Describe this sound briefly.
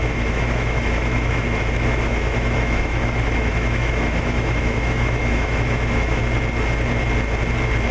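2004 Goodman 3.5-ton heat pump outdoor unit running steadily in heat mode: its Copeland reciprocating compressor humming and its condenser fan blowing, with a thin, steady high-pitched tone over the hum.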